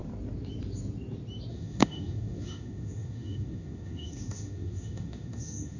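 Small birds chirping faintly: many short, high chirps over low, steady ambient noise, with one sharp click about two seconds in.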